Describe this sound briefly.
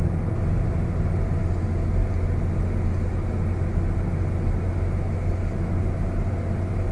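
In-cabin sound of a VW Golf VII GTI Performance's 2.0-litre turbocharged four-cylinder.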